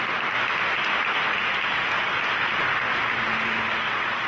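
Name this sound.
applause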